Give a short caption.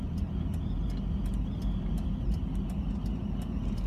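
Steady low rumble of engine and tyre noise heard from inside a moving vehicle's cabin on a country road, with light, regular ticking over it.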